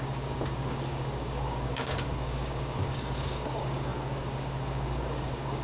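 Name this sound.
pans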